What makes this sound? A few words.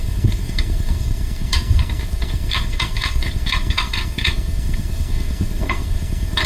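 lock nut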